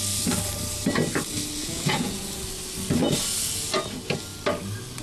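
Open wood fire crackling and hissing under a rabbit roasting on a rotisserie spit: a steady hiss with irregular sharp pops, the loudest few about three seconds in.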